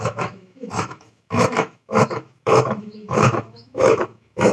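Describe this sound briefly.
Scissors cutting through blouse fabric.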